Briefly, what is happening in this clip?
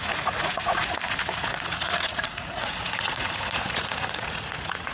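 Egg frying in oil in a frying pan over a small wood stove: a steady sizzle with frequent small pops and spits.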